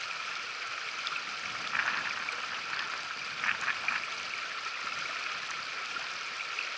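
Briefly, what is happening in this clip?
River rapids rushing steadily.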